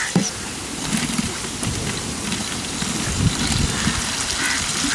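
Sliced onions frying in hot oil and ghee in a large aluminium pot, a low steady sizzle with light crackle. There is one sharp metallic knock about half a second in.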